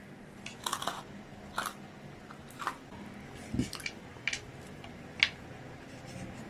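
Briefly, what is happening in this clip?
Close-miked chewing of a chicken tortilla wrap.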